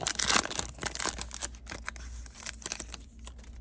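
Foil trading-card pack wrapper being torn open and crinkled by hand, a quick run of crackling rustles that fades after about two and a half seconds.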